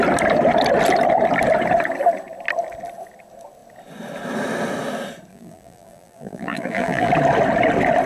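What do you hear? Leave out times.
A scuba diver breathing through a regulator: a short hissing inhalation.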